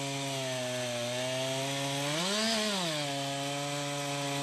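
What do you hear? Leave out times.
65cc two-stroke racing chainsaws. One saw winds down, and after a short lull a saw runs under load through a wooden cant.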